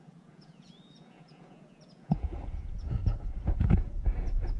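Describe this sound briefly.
Small birds chirping in short repeated calls, some swooping up to a held whistle.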